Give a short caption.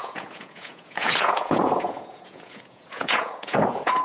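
Seven slap shots in a row. Each is a crack of the stick on the puck.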